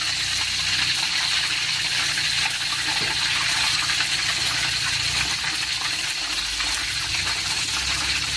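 Chicken pieces deep-frying in a wok of hot oil: a steady sizzle with occasional small pops.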